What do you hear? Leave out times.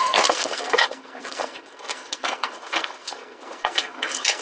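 Ink brush bristles stroking and scratching across paper in many short, quick strokes, with a few brief squeaks among them.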